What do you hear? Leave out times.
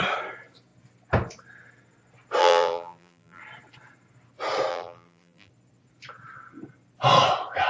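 A man breathing hard, winded from exercise.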